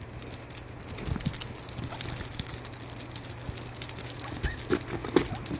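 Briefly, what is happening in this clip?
A guinea pig scampering about its cage, its feet pattering irregularly on fleece bedding and hay, with rustling of hay over a steady low hum.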